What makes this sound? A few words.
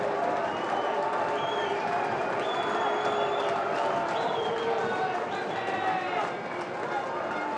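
crowd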